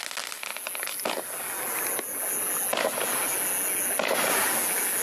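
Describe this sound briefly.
Consumer fireworks being fired.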